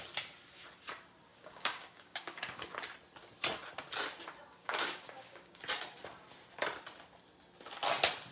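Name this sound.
paper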